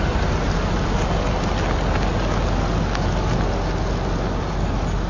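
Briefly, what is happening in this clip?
Cars rolling slowly over a cobblestone driveway, a steady rumble of tyres and engines.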